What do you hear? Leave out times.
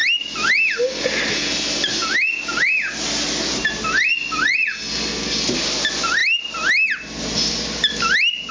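Male cockatiel wolf-whistling again and again.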